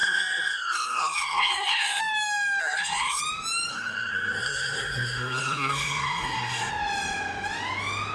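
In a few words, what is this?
siren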